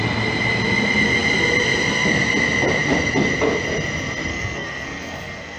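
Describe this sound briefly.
A train passing through a station.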